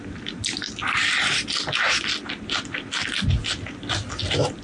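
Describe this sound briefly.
Close-miked eating: crunching and chewing of a crisp, stringy fried food taken by hand.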